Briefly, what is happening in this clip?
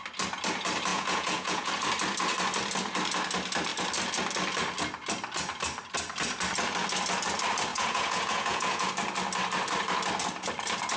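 Restored 1865 L.S. Starrett hand-cranked food chopper chopping a carrot: its cast-iron mechanism and blade clatter in a rapid, steady rhythm. It starts with a few slow strikes.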